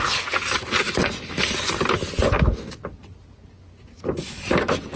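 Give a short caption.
Paper pages of a model-kit instruction booklet rustling as they are handled and turned, in several bursts with short quiet gaps between.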